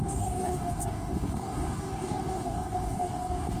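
Vehicle driving slowly over rough ground: a steady low rumble with scattered rattles and knocks.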